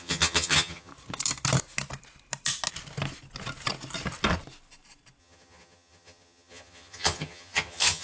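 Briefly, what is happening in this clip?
Gloved hands handling and taking apart a diecast model car: a long run of small clicks, knocks and scrapes of its metal body and plastic interior parts.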